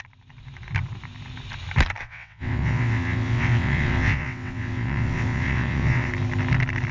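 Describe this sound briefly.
Bass boat's Mercury outboard motor running at speed, a steady drone, over heavy wind rumble on the microphone as the boat crosses choppy water. The sound drops away briefly several times.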